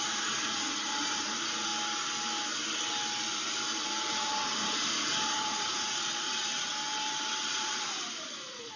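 Cordless rechargeable stick vacuum cleaner running steadily, a high whine over the rush of air. About eight seconds in it is switched off, and the whine falls in pitch and fades as the motor winds down.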